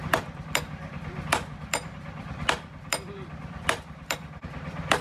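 Hand hammer blows on red-hot steel rebar laid on an anvil, about two and a half strikes a second, each with a short metallic ring, as the hot end is flattened into a sickle blade. A steady low hum runs underneath.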